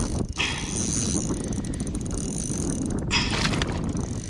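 Baitcasting reel being cranked against a hooked bass, its gears clicking, over wind noise on the microphone.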